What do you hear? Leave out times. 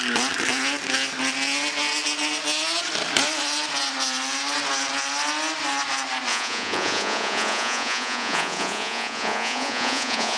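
BMW E36 drift car's engine revving up and down repeatedly as it slides through the corners, with the rear tyres squealing and skidding. The tyre squeal holds steadier in the later part.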